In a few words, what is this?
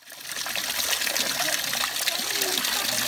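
fountain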